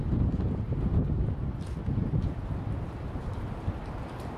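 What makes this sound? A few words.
train horn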